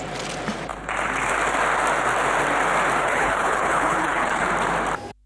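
Audience applause in a hall, starting suddenly about half a second in over a quieter background hiss. It cuts off abruptly a little after four and a half seconds in, leaving near silence.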